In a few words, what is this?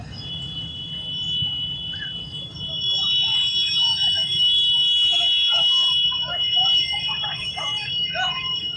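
siren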